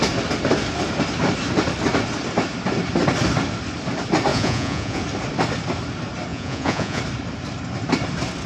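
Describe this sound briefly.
A moving passenger train heard from inside a carriage: the steady rumble of its wheels on the track, with repeated clicks as they cross rail joints.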